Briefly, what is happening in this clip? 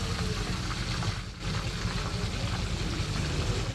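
Whole croaker fish deep-frying in a wok of hot oil, sizzling steadily as it is fried until crisp, with a low steady hum underneath.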